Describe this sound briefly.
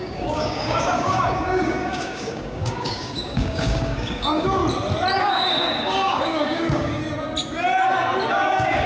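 Indoor volleyball play.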